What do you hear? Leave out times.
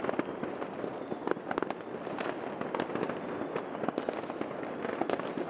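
Many fireworks and firecrackers going off at once: a dense, unbroken barrage of overlapping bangs and crackles at a steady level.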